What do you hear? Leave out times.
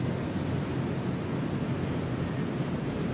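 Steady rushing noise from a Nankai 1000 series electric train standing at a station platform, its air-conditioning and onboard equipment running while it waits.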